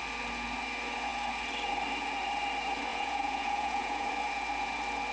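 Metal lathe running steadily while a tool bit faces off the end of a 5/8-inch mild steel bar: a steady machine whine with the noise of the cut.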